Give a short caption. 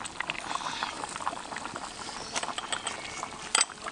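Sauce bubbling and popping steadily as a whole chicken simmers in a steel wok over a wood fire.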